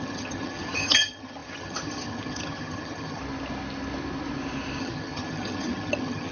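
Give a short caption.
Metal fork clicking and scraping against a glass bowl of pancit canton noodles, in scattered sharp clinks.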